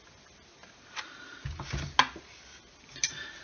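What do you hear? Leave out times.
Red plastic housing of a Milwaukee M12 radio being handled while its charger circuit board is worked loose: scattered plastic clicks and a few dull knocks.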